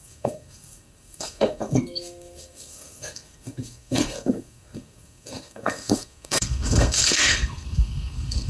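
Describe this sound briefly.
Small crowbar prying at the nailed-shut lid of a pine gift crate.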